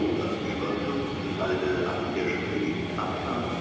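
Regional passenger train moving along a station platform: the steady rumble and hum of the carriages rolling past, with voices murmuring under it.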